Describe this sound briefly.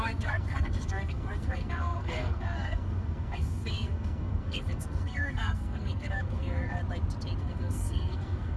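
Steady low road and engine drone inside the cabin of a Chevrolet moving at highway speed, under continuous conversation.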